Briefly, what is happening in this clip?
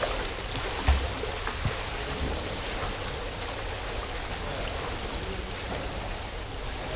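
Swimming-pool water sloshing and splashing.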